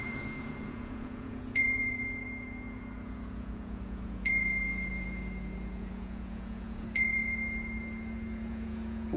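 Smartphone notification chimes, four short bright dings about two and a half seconds apart, each ringing out and fading, over a steady low hum. Near the end a deeper sustained tone comes in.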